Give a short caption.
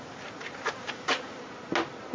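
Sheet-metal front cover of a tankless water heater knocking and clicking against the unit's casing as it is lifted into place and fitted.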